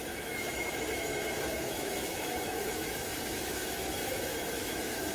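A machine running steadily: an even whir with hiss and a few faint steady tones, unchanging throughout.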